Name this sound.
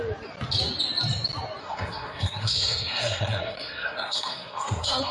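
basketball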